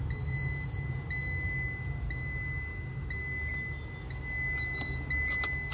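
Car seat-belt warning chime, a high beep repeating about once a second over the car's engine and road rumble inside the cabin. It signals an unfastened seat belt, and it stops near the end.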